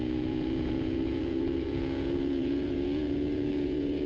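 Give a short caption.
Turbocharged single-cylinder pit bike engine pulling hard under load while riding, its pitch climbing slowly and steadily.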